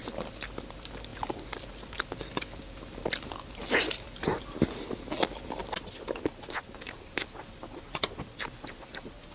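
Soft, close-miked eating of creamy mille-crêpe cake: wet chewing and mouth clicks, with light taps of a metal spoon on the plastic cake tray, as many scattered small clicks.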